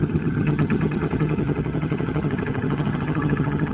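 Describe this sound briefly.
Two-wheel walking tractors' single-cylinder diesel engines chugging in a rapid, even beat as they pull loaded trailers through mud, heard in several clips cut together, so the engine tone changes abruptly a few times.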